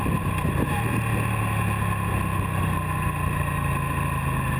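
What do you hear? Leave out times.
Ducati motorcycle engine running under way, heard from a camera mounted on the bike, over a steady rush of wind and road noise.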